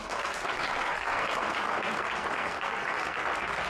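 Audience applause in a hall: many people clapping together, building quickly in the first second and then holding steady.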